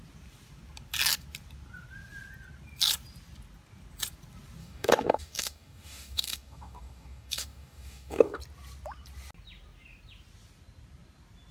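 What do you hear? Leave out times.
Knife cutting raw peeled cassava root into chunks by hand.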